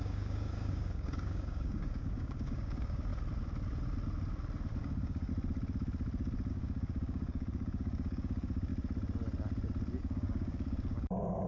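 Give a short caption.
Enduro motorcycle engine under way on a dirt track.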